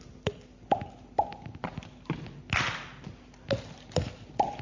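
Body percussion: a string of sharp slaps and hollow, pitched mouth pops, about two a second. The loudest hit, a crisp clap, comes near the middle.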